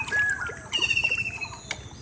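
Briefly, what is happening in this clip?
Several birds chirping and calling.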